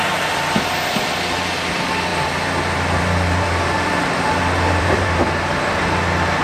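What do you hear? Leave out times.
A KiHa 40-series diesel railcar pulling out of the station.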